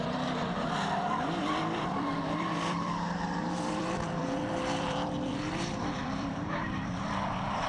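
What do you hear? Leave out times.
Drift cars' engines revving up and down over and over as they slide through the course.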